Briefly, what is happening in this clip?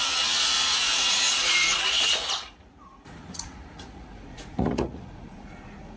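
An electric power saw cutting through the wooden cabinet of a van camper build.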